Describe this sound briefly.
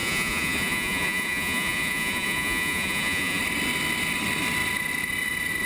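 UH-60 Black Hawk helicopter running on the ground with its rotor turning: a loud, steady turbine whine over a constant rushing noise.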